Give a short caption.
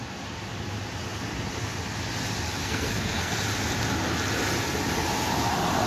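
Tram and road traffic passing on rain-soaked streets: a steady hiss of wheels and tyres through water.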